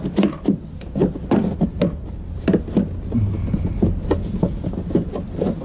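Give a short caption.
Plastic line-set cover duct being handled and pushed onto its elbow fitting against a block wall, with many short plastic clicks and knocks.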